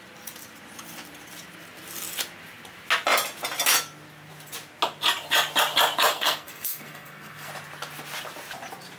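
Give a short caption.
Air-fed spray glue gun spraying adhesive.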